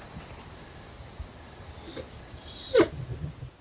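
A dog gives a single short bark about three seconds in, the loudest sound here, after a fainter sound a little under a second earlier.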